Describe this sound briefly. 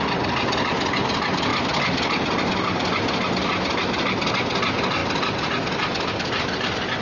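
Pakistan Railways HBU-20 class diesel-electric locomotive passing slowly, its engine running and its wheels rolling over the rails.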